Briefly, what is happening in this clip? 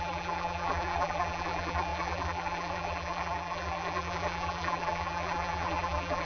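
Motorcycle engine idling steadily, picked up close to the rear wheel.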